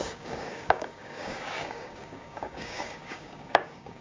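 Hand screwdriver driving a small screw into a wooden guitar body: sharp clicks of the tip in the screw head, once about half a second in and three times near the end, with soft scraping between.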